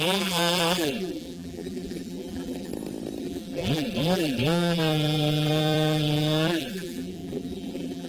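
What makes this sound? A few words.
chainsaw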